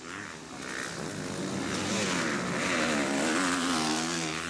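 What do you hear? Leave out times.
Motocross dirt bike engines revving hard as bikes race past, the pitch climbing and dropping again and again through the gear changes.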